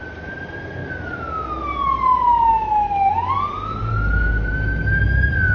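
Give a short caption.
Ambulance siren in wail mode: a tone that rises quickly.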